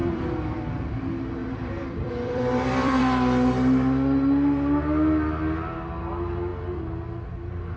Leicester, UK - british superbikes 2002 ... superbikes ...
british superbikes 2002 ... superbikes qualifying ... mallory park ... one point stereo mic to minidisk ... date correct ... no idea if this was am or pm ..?
England, United Kingdom